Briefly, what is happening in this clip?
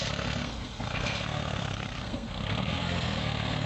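Tractor engine running steadily.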